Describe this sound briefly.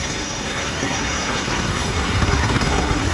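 Sikorsky S-70 Black Hawk helicopter taking off and flying away.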